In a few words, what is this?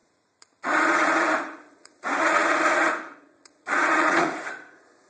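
electric winch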